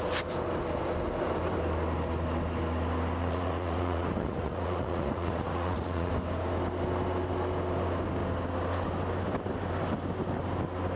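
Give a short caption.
Honda Gold Wing's flat-six engine running steadily while the motorcycle rides along, its note shifting slightly a few times, with wind and road noise rushing past.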